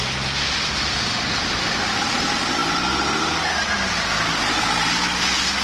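Cars driving past close by on a rain-wet road: a steady hiss of tyres on wet asphalt over running engines, whose pitch rises and falls about halfway through.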